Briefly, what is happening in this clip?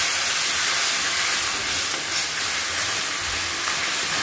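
Ground spices, mixed with a little water, sizzling in hot oil with fried onions in a kadhai while a metal spatula stirs and scrapes them.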